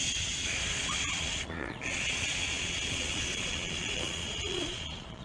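A steady, high-pitched hiss that breaks off briefly about one and a half seconds in and fades out near the end.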